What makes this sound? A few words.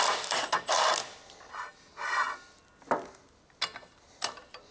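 impact wrench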